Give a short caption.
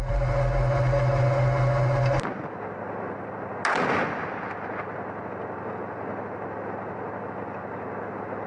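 A tank's engine running loud and steady beneath sharp gunshot cracks.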